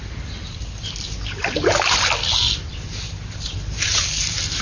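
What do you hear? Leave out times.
A hooked carp splashing and thrashing at the water's surface.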